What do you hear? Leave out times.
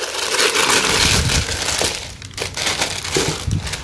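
Tissue paper crinkling and rustling as it is handled and pulled away from a shoe in its box.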